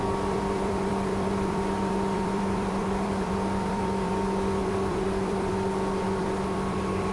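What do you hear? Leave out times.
Tokyu 8500 series electric train's traction motors and gearing heard from under the car at steady running speed: a loud, steady hum of several held tones over rail and running noise.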